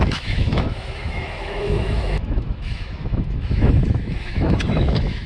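Mountain bike riding down a rough trail: wind rushing over the microphone, with frequent sharp knocks and rattles from the bike over bumps.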